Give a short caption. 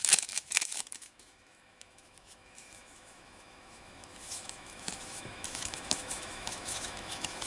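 Foil wrapper of a baseball card pack being torn open by hand.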